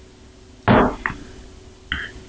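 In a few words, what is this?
tool handling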